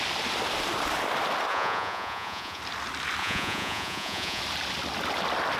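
Small waves washing in over a shingle beach, swelling louder about a second in and again about five seconds in.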